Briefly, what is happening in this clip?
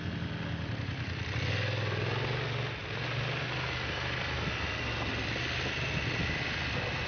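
Motorcycle engine running under way with wind and road noise.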